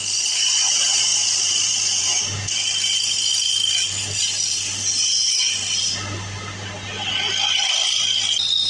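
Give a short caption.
Wood lathe running with a steady motor hum.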